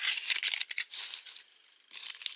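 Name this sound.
packaging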